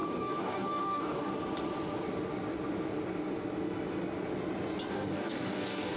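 Steady roar of a commercial kitchen's wok range, with a few light clinks of a metal ladle against a ceramic bowl. A deeper rumble comes in near the end.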